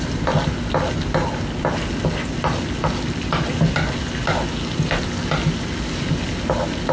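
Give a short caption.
Onions and garlic being stirred in a pan as they fry.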